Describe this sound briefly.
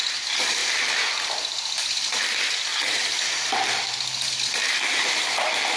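VEX IQ robot's flywheel spinning fast with a steady high whir, while its plastic gears and seesaw mechanism clatter in about eight short bursts as discs are fed into the flywheel and shot out.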